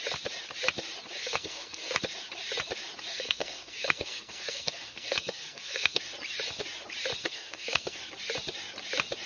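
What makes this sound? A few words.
air pump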